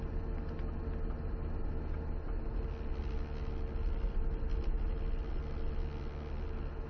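Car engine and tyre noise heard from inside the cabin while driving slowly on a dirt road: a steady low rumble with a faint steady hum.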